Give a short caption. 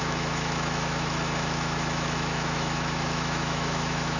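A gas-engine pressure washer running steadily while its water jet hisses against a lawn mower's deck.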